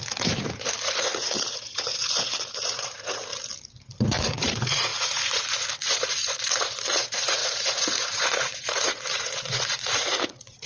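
Wrapping around jewelry being crinkled and torn open by hand: continuous rustling with a short pause about a third of the way in. It stops shortly before the end.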